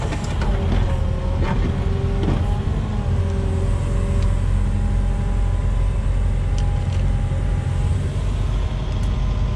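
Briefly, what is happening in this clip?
Volvo EWR 150E wheeled excavator's diesel engine running steadily under working load, with the hydraulics whining at pitches that shift as the machine moves.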